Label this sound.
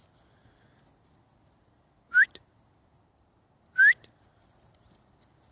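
whistling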